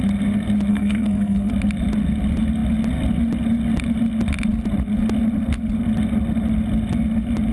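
Engine of a small knobby-tyred motor vehicle running at a steady cruising speed, a steady drone that rises slightly in pitch about one and a half seconds in, over low road rumble.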